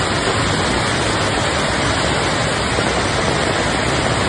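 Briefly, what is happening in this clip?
Fast-flowing floodwater rushing steadily through a street, a continuous torrent of water noise.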